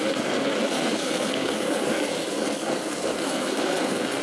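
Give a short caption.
DHC2000 oxyacetylene torch flame hissing steadily while gas-welding chromoly tubing, with occasional short crackles from the weld puddle.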